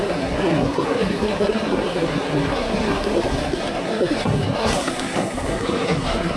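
Wind buffeting the microphone over water lapping against a small boat, with a couple of light knocks about four and four and a half seconds in.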